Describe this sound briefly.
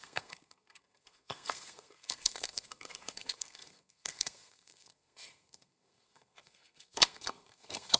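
Plastic shrink wrap being torn and crinkled off a Pokémon card booster box, in irregular crackling bursts with sharp clicks.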